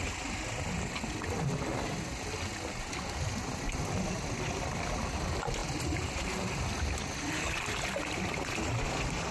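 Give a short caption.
Low, uneven rumble and water noise aboard a small fishing boat at sea, with a few short knocks.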